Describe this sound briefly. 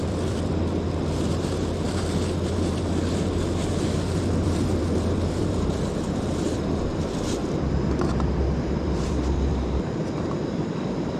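Steady rushing of a mountain stream.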